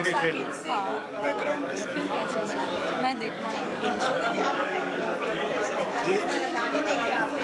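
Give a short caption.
Several people talking at once: overlapping, indistinct chatter of voices.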